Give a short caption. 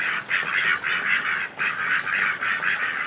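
Mallard ducks quacking: a few scattered calls.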